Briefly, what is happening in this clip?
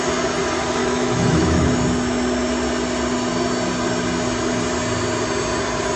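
Mercury ATC CNC router running a 3D machining program: a steady whine from the spinning spindle over a constant machine hiss.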